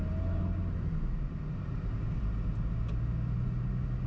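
Car engine and road noise heard from inside the cabin while driving slowly: a steady low hum with a light click about three seconds in.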